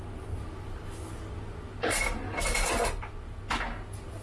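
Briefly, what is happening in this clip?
Kitchen handling sounds as coconut milk is poured from a container over half-steamed glutinous rice in a plastic bowl.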